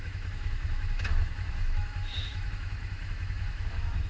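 2004 Suzuki GS500 E's air-cooled parallel-twin engine idling, a steady low rumble, with a sharp click about a second in and a brief high chirp a little after two seconds.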